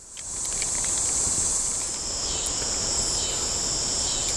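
Steady, high-pitched buzzing chorus of summer insects. A second, slightly lower insect voice joins about two seconds in. The sound drops out briefly right at the start.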